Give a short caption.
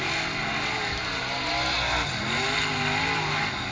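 Several dirt-track race car engines running hard as a pack comes down the straightaway, their engine notes overlapping and wavering.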